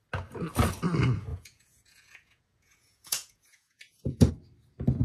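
Handling of a folding knife: scattered sharp metallic clicks and rustles, with a crisp click about three and a half seconds in and a few more knocks near the end.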